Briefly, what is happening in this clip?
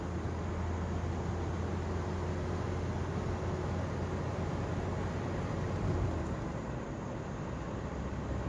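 Cabin noise inside a moving Toyota Noah minivan: a steady low engine drone over road and tyre noise.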